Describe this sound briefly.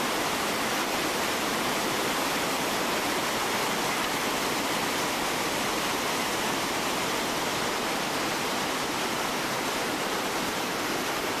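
Steady rush of big whitewater rapids on the Marsyangdi River, an even wash of water noise with no change in level.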